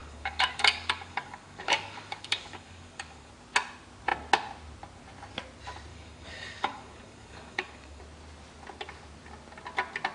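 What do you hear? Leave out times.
Light metallic clicks and ticks in short, irregular runs as the small bolts of a new automatic transmission oil filter are threaded in by hand on a 2000 Toyota Vitz.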